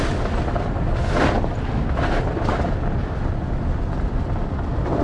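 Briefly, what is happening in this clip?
A dog barking in short bursts over a steady low rumble.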